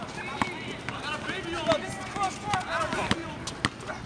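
Several people's voices talking and calling out, with a few sharp knocks of a basketball bouncing on an asphalt court.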